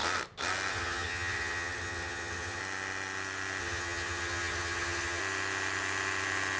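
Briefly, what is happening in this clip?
Milwaukee M12 cordless SDS rotary hammer drilling a Tapcon anchor hole into a concrete wall: a couple of short starts.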